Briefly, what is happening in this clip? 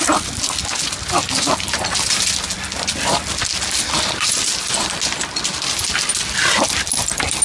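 Dogs playing rough on loose gravel, their paws scuffling and crunching the stones in many short, scattered bursts, with brief dog vocal sounds.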